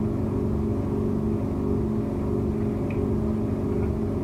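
A steady machine hum, holding one even pitch throughout, with a couple of faint ticks late on.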